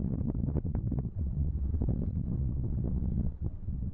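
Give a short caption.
Wind buffeting the camera microphone in a loud, continuous rumble over an open boat on choppy water.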